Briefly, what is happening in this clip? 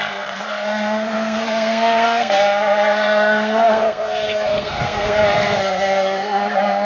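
Rally cars at full throttle on a tarmac stage, engines revving high and dropping in pitch at each gear change, in a run of short clips that cut from one car to the next.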